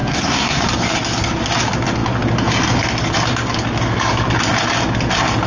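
Parchment paper crinkling and rustling in irregular crackles as it is lifted and pressed to roll a soft meatloaf into a log, over a low steady hum.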